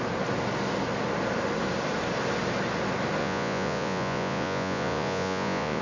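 Steady engine or machine drone with a constant hum, unchanging throughout.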